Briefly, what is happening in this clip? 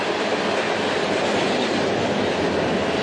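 Open-top hopper cars of a Norfolk Southern freight train rolling past on curved track: a steady rumble and clatter of wheels over the rails.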